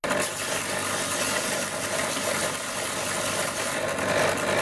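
Bench belt sander running at speed with a small steel block held against the moving belt, a loud steady rushing grind over the electric motor's hum. It starts abruptly just after the start.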